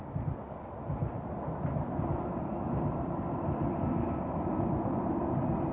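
Distant train rumble from a Greater Anglia Class 745 electric multiple unit running past. A steady hum joins the rumble about two seconds in and grows slightly louder.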